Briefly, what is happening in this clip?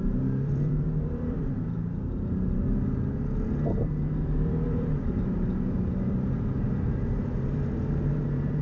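Audi A6 C7 3.0 TDI V6 diesel, heard from inside the cabin, under full-throttle acceleration from a standstill.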